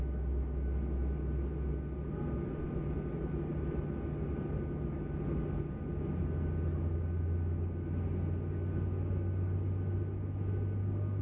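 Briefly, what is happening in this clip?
Steady cabin hum inside a Boeing 737-800 during pushback.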